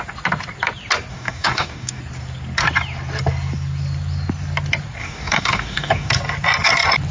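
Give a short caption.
Steel hasp latch on a wooden gate being unfastened by hand.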